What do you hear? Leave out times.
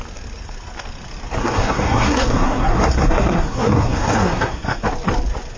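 Mountain bike riding downhill over rough forest ground: tyres running on dirt, and the bike rattling and clattering over bumps.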